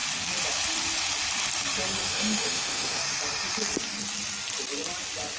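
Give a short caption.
Chopped onion with ginger and garlic sizzling in hot oil in an iron kadai, stirred with a steel spatula.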